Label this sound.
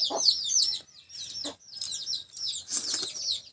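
bird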